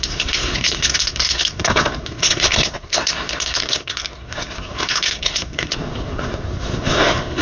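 Aluminium poles of a folding camp chair frame clattering and clicking as they are unfolded and snapped into their hub, in quick bunches of sharp clicks. Near the end it gives way to softer rustling as the chair's fabric seat is handled.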